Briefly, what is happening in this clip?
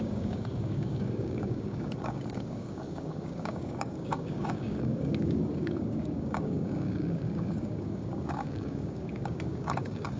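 Cats crunching dry kibble: irregular sharp little clicks, over a steady low rumble.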